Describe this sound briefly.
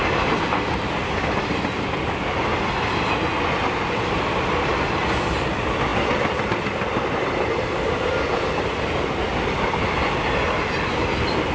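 Passenger coaches rushing past at speed, wheels clattering over the rail joints.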